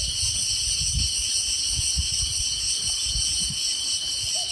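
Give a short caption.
Steady, high-pitched chorus of crickets, many insects calling at several pitches at once without a break. An uneven low rumble comes and goes underneath.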